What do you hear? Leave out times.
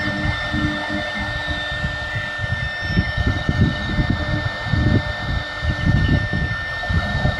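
CNC router spindle running with a steady high whine while its bit cuts through HDPE plastic sheet, with an uneven low rumble from the cut.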